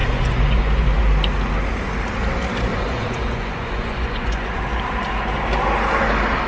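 Steady low vehicle rumble heard from inside a car's cabin.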